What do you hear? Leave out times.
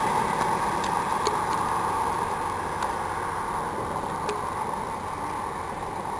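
A car passing on the road.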